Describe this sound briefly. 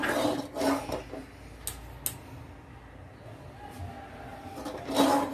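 A steel spoon scraping and knocking against the sides and bottom of an aluminium pot while stirring thick, simmering milk. The scrapes and clinks come in several separate bouts over a low steady hum.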